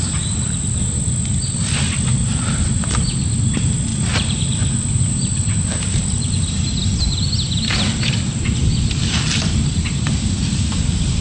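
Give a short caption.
A steady high-pitched insect drone over a low rumble, with a few short bird chirps. About half a dozen scattered knocks and rustles come from firewood being gathered and handled.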